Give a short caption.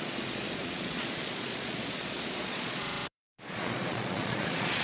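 Steady loud rushing noise with a low hum from running equipment.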